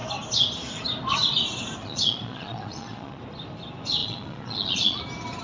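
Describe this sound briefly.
Small birds chirping: a busy, continuous run of short, high chirps, one after another.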